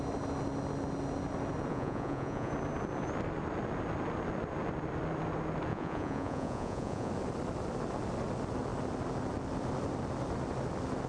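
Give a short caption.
Electric motor and propeller of an E-flite Timber RC plane, heard from an onboard camera in flight: a steady propeller drone with a faint high motor whine, over heavy wind rush on the microphone.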